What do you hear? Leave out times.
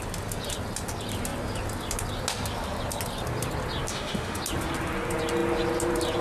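Scattered sharp clicks and taps of a silicone pastry brush dabbing egg wash onto raw dough buns in a metal pan and against a glass bowl, over steady outdoor background.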